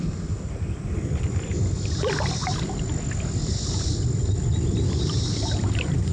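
Steady low rumble of moving river water and wind, with insects droning in short pulses every second or two and a few faint clicks about one and a half seconds in.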